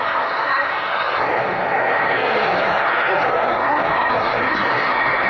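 Airbus A380 jet engines running at taxi power: a steady rush of jet noise with a thin, high, steady whine over it, growing a little louder towards the middle.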